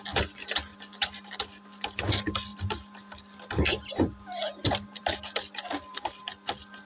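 Calf sucking milk from the rubber teat of a nipple feeding bucket: quick, irregular wet smacks and slurps, several a second, over a steady low hum.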